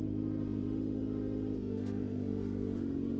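Kawasaki ZX-6R's 636 cc inline-four engine running at a steady, unchanging pitch through an aftermarket M4 carbon slip-on exhaust.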